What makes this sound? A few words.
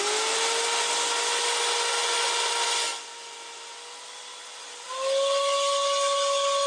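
drill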